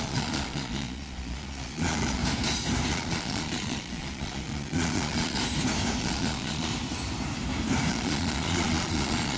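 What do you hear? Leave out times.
A train's cars rolling past, their wheels clicking over the rail joints under a steady rumble.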